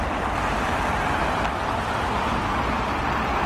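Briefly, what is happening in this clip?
City street traffic.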